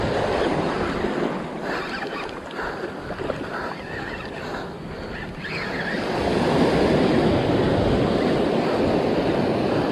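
Surf washing up the beach. The rush of the water swells about five and a half seconds in and stays loud.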